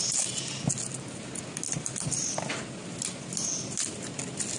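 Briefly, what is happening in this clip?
Garlic cloves being peeled by hand with a small knife: irregular, sharp little clicks of the blade and fingernails on the cloves and their dry papery skins.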